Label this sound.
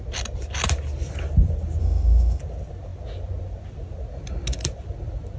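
handling noise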